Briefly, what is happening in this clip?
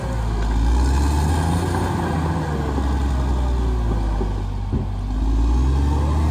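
Caterpillar D6R XL bulldozer's diesel engine working.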